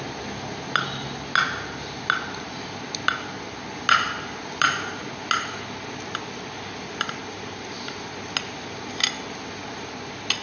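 Serrated knife clicking against a ceramic plate while slicing: about a dozen sharp, irregular clicks, loudest and closest together in the first half, then sparser and fainter.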